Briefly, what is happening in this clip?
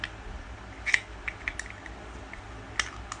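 Light, scattered clicks and taps of small plastic model-kit parts and hobby tools being handled on a work desk, with three dull thumps.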